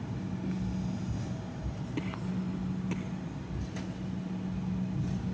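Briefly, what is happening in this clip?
Cabin noise of an Embraer E175 taxiing: a steady low hum over a rumble from the engines and air system, broken by a few brief, light clicks.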